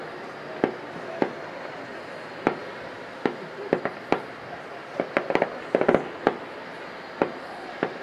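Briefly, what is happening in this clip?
Aerial fireworks shells bursting.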